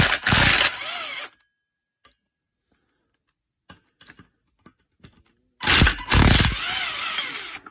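Plastic and metal parts of a brushcutter engine rattling and scraping as they are worked apart by hand, in two loud bursts about six seconds apart, with a few faint ticks between them.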